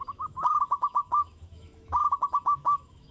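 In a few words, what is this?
dove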